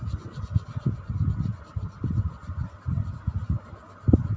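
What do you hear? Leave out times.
Blue coloured pencil scribbling back and forth on paper over a clipboard, a fast, uneven run of rubbing strokes as an area is filled in with colour.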